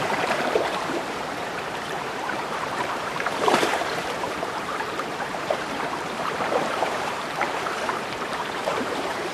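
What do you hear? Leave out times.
Shallow creek water running and rippling over a gravel bed.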